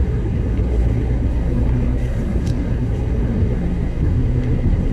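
Crisp youtiao (fried dough fritter) being bitten and chewed, a few faint crunchy crackles heard over the steady low rumble of a car cabin.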